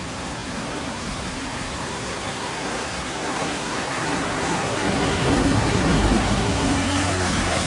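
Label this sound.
stream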